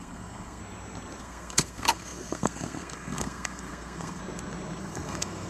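Two sharp clicks a fraction of a second apart, then lighter scattered clicking and rattling, over a steady background hiss.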